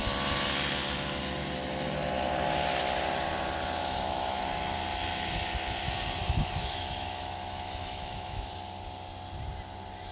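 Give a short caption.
Small two-stroke moped engines running.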